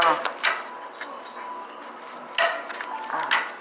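Tarot cards being shuffled and knocked against the table: a few sharp clacks spaced out with pauses between them.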